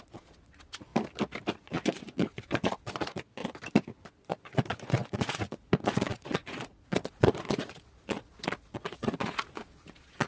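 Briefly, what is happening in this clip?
Makeup products and their boxes, tubes, compacts and plastic and foil packaging being picked up and set down on flattened cardboard: irregular light clicks, taps and clatter with some rustling and crinkling of packaging.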